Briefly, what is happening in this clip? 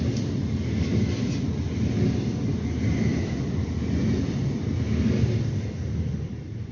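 SBB RAbe 501 Giruno electric multiple unit passing through a station at speed.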